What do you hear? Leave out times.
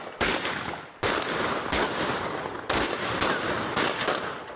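Aerial fireworks going off.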